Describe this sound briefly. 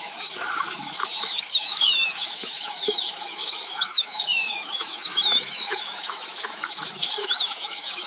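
Many small birds chirping and calling at once.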